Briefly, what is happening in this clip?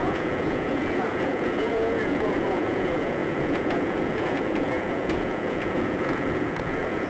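R188 subway car running at steady speed, heard from inside the car: a loud, steady rumble of wheels on the track with a steady whine from the motors.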